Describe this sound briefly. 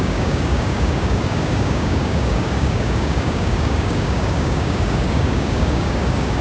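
Steady pink noise: an even, unchanging hiss, fullest in the low end and thinning toward the highs.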